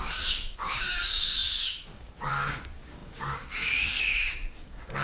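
A young piglet squealing loudly as she is held and carried: two long, harsh, high squeals, each about a second or more, with a short gap between them.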